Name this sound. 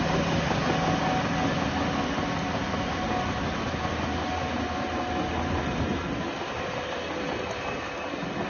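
diesel engine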